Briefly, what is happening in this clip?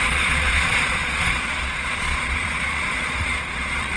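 Steady wind rushing and buffeting over an action-camera microphone, a continuous hiss with a low rumble underneath.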